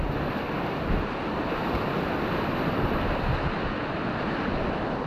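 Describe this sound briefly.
Whitewater rapids of a river in high flood flow rushing and churning around a packraft, a steady loud roar of water.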